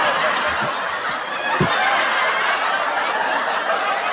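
Canned audience laughter, a steady crowd laughing after a punchline, with a brief low thump about two seconds in.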